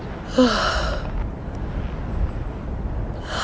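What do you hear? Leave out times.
A young woman crying: broken gasping breaths and short whimpering sobs that come in separate bursts.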